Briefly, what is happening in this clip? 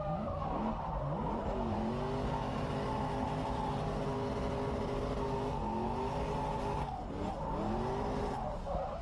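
Drift car's engine revving hard through a run.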